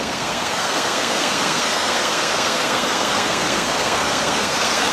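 Ocean surf breaking over and around shoreline rocks: a steady, continuous rush of churning white water.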